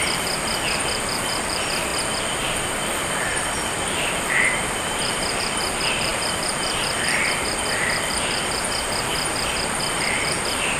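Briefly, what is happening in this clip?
Night insect chorus: a steady high-pitched insect drone.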